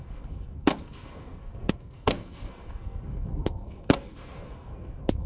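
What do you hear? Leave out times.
Royal Fireworks 'Wonderful World' fireworks cake firing a steady barrage of shots.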